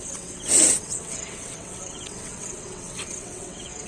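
Steady high-pitched insect drone with faint repeated chirps. A short, loud rustling burst comes about half a second in.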